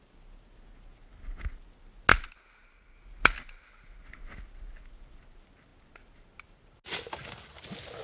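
Two shotgun shots about a second apart, fired at doves in flight, with a faint click just before them. About six and a half seconds in, a steady rushing outdoor background noise takes over.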